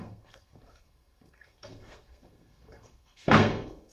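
A few faint handling clatters, then one loud bang about three and a half seconds in that dies away within about half a second.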